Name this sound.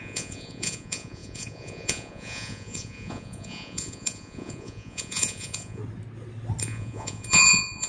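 coins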